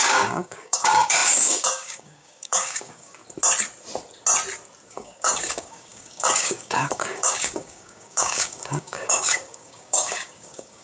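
Metal spoon scraping and clinking against a stainless steel bowl while tossing raw chicken wings, in short strokes about once a second, loudest in the first two seconds.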